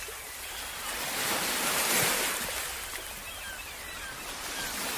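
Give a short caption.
Ocean surf: waves washing in and drawing back.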